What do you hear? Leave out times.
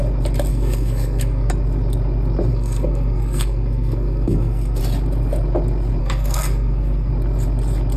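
Metal palette knife scraping and tapping thick sand-stone texture paste on a paper palette and canvas.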